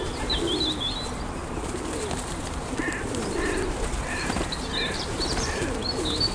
Sounds like an afternoon at the park. An extended edit of pigeons cooing by Zabuhailo (originally 30 secs) mixed with a lowered volume birdsong by Squash555 to create outdoor park ambiance of quiet birdsong, outdoor tone, and pigeon noises. Created for use in Made Up Talk Show, a comedy podcast.
bird, birds, birdsong, field-recording, morning, nature, park, pigeons, spring